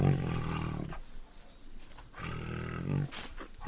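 Tiger roaring twice, low and rough, each roar about a second long, with a third starting just before the end.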